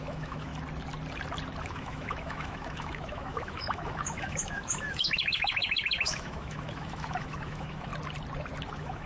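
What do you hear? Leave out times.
Common nightingale singing.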